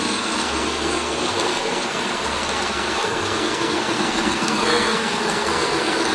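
O gauge Polar Express model steam train running laps around a loop of track, its motor and wheels on the rails making a steady running noise.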